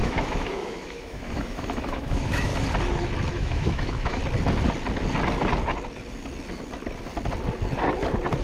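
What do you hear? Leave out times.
Mountain bike riding fast down a dry dirt singletrack: tyres running over loose dirt and rock, with the bike rattling and knocking over bumps.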